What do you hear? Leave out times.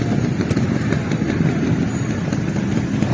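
Trials motorcycle engine running at low revs as the bike picks through the section.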